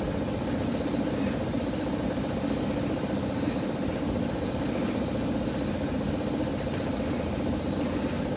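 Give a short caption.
LG Inverter V ductless mini-split outdoor unit running steadily, its compressor and fan giving a low even hum.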